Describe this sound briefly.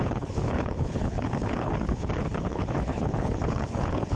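Wind buffeting the microphone over the steady rumble of a fast-moving vehicle, recorded at an open window.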